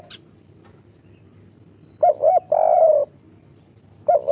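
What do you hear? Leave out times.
Spotted dove cooing in the three-note 'kuk 3' style. It opens with a quick run of about five short rising-and-falling notes.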